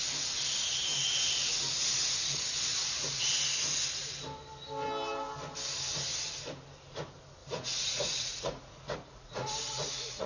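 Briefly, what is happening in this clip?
Steam locomotive 1072 blowing a loud, continuous hiss of steam from its open cylinder drain cocks.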